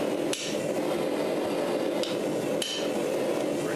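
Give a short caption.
Hand hammer blows on red-hot axle steel on an anvil, forging a hammer head.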